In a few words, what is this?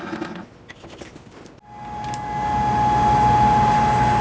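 tool grinder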